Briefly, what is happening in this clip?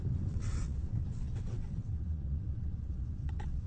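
Steady low road rumble inside a moving car's cabin.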